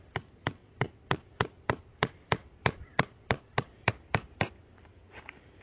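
A hammer driving a stake into the dirt, with steady blows about three a second that stop about four and a half seconds in, then two lighter taps near the end.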